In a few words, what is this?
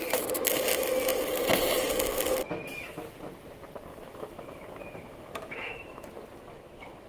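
arc welding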